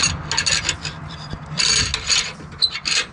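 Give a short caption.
Bursts of metallic clicking and rattling as shock-mounting hardware and hand tools are handled, in three clusters, over a steady low hum.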